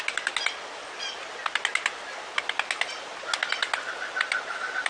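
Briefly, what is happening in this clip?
Birds calling in woodland.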